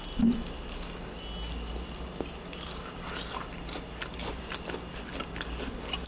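Chewing and small wet mouth sounds of people eating Indian sweets, with a brief hum about half a second in.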